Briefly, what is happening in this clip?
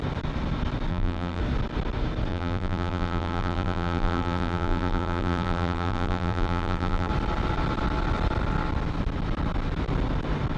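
A small single-cylinder 150 cc motorcycle engine running at full throttle under way. Its pitch climbs slowly through each gear and drops back at a few gear changes, over a steady rushing of wind noise.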